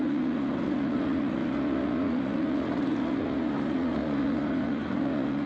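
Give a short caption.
Dirt bike engine running while the bike is ridden, its note wavering up and down with the throttle.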